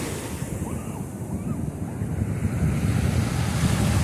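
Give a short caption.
Ocean surf breaking and washing up a sandy shore.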